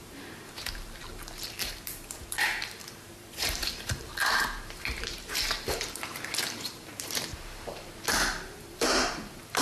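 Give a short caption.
Clear pink shampoo-and-toothpaste slime being squeezed, stretched and poked by hand, making wet clicks and pops.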